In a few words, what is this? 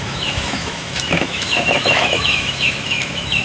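bird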